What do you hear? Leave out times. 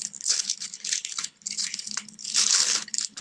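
Shiny foil snack wrappers being torn open and crinkled by hand as wafer sticks are unwrapped.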